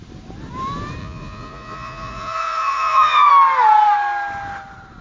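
Great Planes Rifle electric hotliner making a fast pass: the whine of its Turnigy 2845 inrunner motor and 4.5x4.1 APC prop swells in, is loudest about three seconds in, then drops in pitch as the plane goes by and fades. Wind on the microphone rumbles low in the first half.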